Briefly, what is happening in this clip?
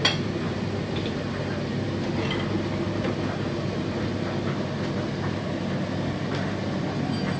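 Dishes and the wire rack of a loaded dishwasher clinking a few times as the rack is handled.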